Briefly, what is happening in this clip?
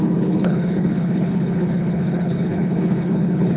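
A fishing boat's engine idling, a steady low drone that does not change.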